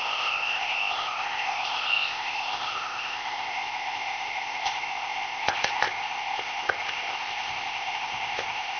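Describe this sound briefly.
Small diesel-engine sound module in an LGB garden-railway locomotive playing a steady, tinny idling chug through its small loudspeaker, with a fast even beat.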